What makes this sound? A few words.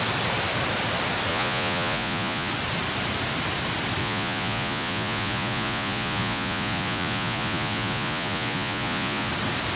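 noise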